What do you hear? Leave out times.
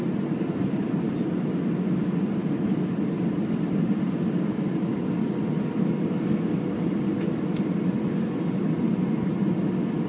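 Steady cabin noise of an Airbus A320 descending on final approach: engine and airflow rumble heard from a window seat behind the wing, with a faint steady hum above it.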